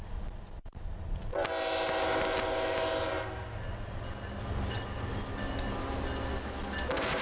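Approaching diesel freight locomotive sounding its air horn, a chord of several steady tones. One blast of about two seconds starts about one and a half seconds in, and a second blast starts near the end, over a steady low rumble.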